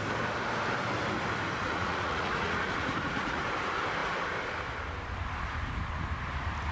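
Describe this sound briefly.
An electric freight locomotive hums steadily as it approaches.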